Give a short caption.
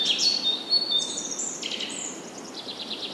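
Forest birds calling.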